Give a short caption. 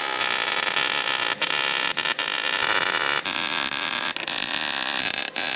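Knocks and clatter of metal tubing being handled.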